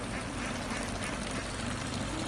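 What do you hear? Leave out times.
Mallard ducks quacking over a steady background hiss.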